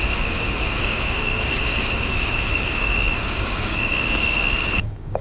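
Night insects chirping: a steady high cricket trill with a shorter chirp repeating about twice a second over a faint background hiss. The sound cuts off suddenly near the end.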